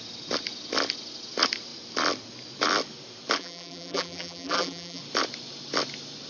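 Nitro RC buggy's pull starter yanked in quick, short pulls, about one and a half a second, each a brief whirr of the small nitro engine turning over without catching. A steady high-pitched hiss runs underneath.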